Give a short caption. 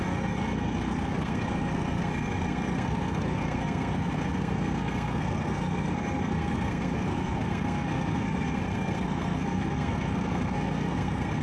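Detroit Diesel Series 60 engine of a 2003 MCI D4500 coach running at a steady, unchanging pitch, heard from on board the bus.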